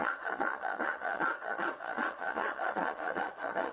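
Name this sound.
rasp and handsaw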